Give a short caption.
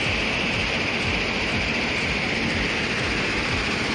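Steady roar of rock-crushing plant machinery producing rock dust, running evenly without a break.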